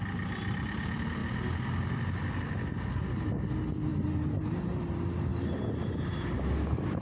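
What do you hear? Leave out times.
Honda Activa scooter riding slowly in town traffic: its small single-cylinder engine running steadily under continuous road and traffic noise, with nearby trucks running.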